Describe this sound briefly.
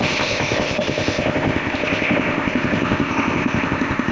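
Engine-driven homemade circular saw bench running steadily, its large blade ripping waru wood into strips. The cutting noise swells and eases over the engine's steady note as each board is fed through.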